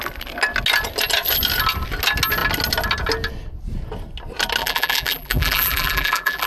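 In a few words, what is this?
chain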